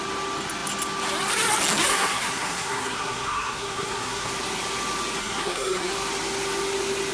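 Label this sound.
air blower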